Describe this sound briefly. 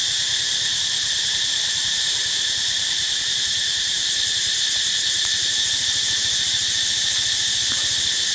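Steady, high-pitched drone of a forest insect chorus, holding without a break.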